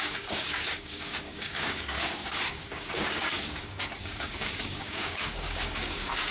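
Paper ballots being unfolded and handled by several people, a run of short, irregular rustles and crinkles.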